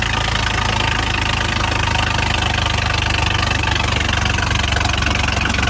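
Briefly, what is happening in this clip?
Swaraj 855 tractor's three-cylinder diesel engine running steadily while the tractor drives at road speed, heard from the driver's seat with a constant rush of road and wind noise over it.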